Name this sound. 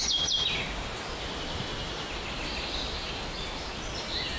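bird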